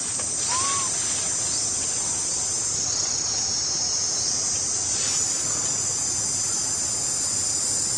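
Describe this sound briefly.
Steady high-pitched chorus of insects shrilling.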